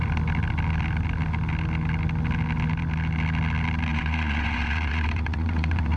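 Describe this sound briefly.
Cessna 172's piston engine, heard from inside the cockpit, running at low power.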